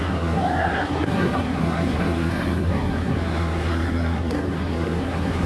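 A steady low motor hum, with people's voices chattering over it.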